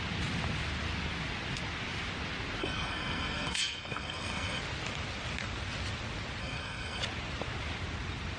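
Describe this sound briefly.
Steady outdoor hiss, like wind in the woods, broken by a few sharp cracks of dry wood.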